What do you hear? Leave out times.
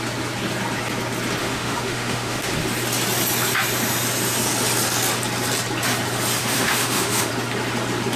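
Styrofoam shipping cooler being worked open by hand.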